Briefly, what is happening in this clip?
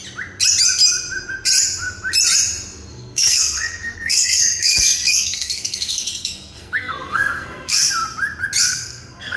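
Caged pet parrots, cockatiels and lovebirds, calling nonstop.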